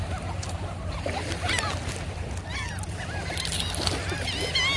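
A flock of gulls calling as they gather at food thrown on the beach: a few scattered short, arching cries at first, thickening into a busy chorus near the end, over a steady low rumble of wind and surf.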